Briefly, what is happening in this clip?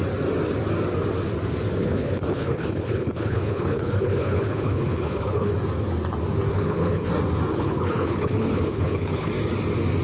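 A pack of figure-8 race cars' engines running hard together at close range, making a steady, dense engine noise. The pitch keeps rising and falling as individual cars pass, accelerate and lift for the turns.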